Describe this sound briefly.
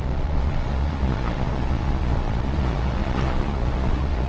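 Steady rumble of a car driving on a gravel road: tyre and road noise with wind on the microphone, and a few faint ticks scattered through it.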